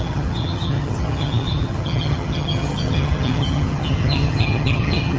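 A songbird singing a run of short, high chirps, the notes coming faster, about four a second, in the last second or two. Under it runs a low, steady rumble.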